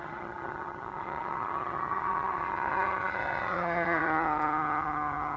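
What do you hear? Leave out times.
O.S. .95 nitro glow engine of an RC airplane in flight, a steady buzz that grows louder as the plane passes. Its pitch rises slightly.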